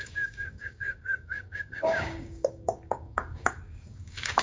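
A quick run of short, high whistled notes at one pitch, about five a second, that stops about two seconds in, followed by a few sharp clicks.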